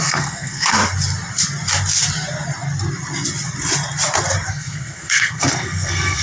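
Handling noise from a plastic gasoline jug being picked up and its cap worked: a few sharp clicks and knocks, the loudest about four and a half seconds in, over a low steady hum.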